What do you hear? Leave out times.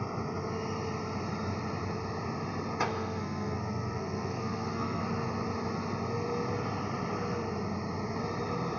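Hitachi Zaxis 200 hydraulic excavator's diesel engine running steadily as the machine digs.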